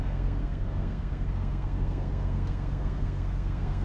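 A motorboat's engine running at a steady low hum as the boat moves across calm water. Wind and water noise run under it.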